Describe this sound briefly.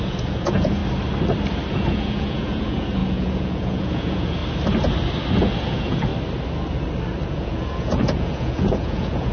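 Inside a car standing at a red light: a steady low hum of the idling engine.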